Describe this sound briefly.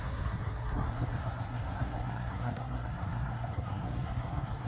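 Diesel engine of a Tadano TG500M truck crane running steadily as the crane drives slowly across gravel.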